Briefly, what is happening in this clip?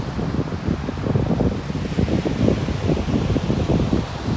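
Sea wind gusting against the microphone over small waves washing onto a beach.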